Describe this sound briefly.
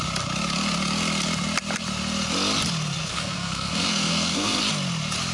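Dirt bike engine running while being ridden along a trail, its revs rising and falling repeatedly as the throttle is worked.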